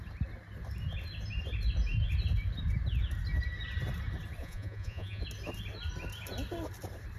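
Birds calling in short repeated series of high chirping notes, over a low rumble of wind on the microphone that swells around one and a half to two and a half seconds in.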